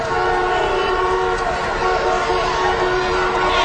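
Civil-defence air-raid sirens sounding a steady, held tone as warning of an incoming nuclear attack.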